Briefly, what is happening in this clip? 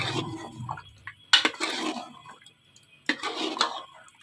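Steel ladle stirring thick potato-and-yogurt masala in an aluminium pressure-cooker pot, in irregular wet, scraping strokes, as the yogurt is fried into the masala.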